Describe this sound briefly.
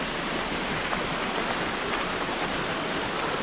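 Steady rushing of a forest stream.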